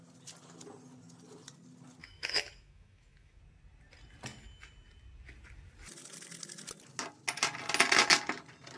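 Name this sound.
metal parts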